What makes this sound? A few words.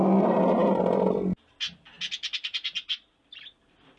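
animals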